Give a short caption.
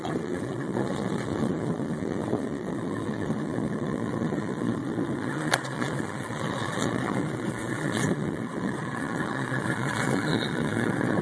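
Boat engine running steadily, a low, even drone throughout.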